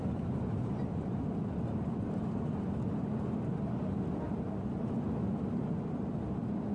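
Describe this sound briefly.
Cabin noise of a Boeing 747 on its landing rollout, spoilers raised.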